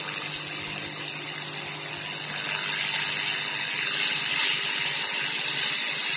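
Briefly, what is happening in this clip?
Hot-air rework gun blowing a steady hiss onto a circuit board, heating a replacement IC chip so it can be set in place.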